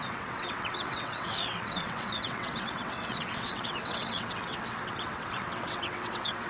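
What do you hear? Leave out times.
Outdoor ambience. A flying insect buzzes in a steady low hum.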